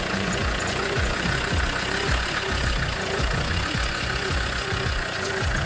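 Land Rover Defender engine running steadily with a low, even throb.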